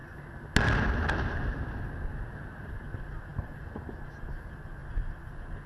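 Aerial fireworks shells bursting: two sharp booms about five seconds apart, each trailing off in a rumble.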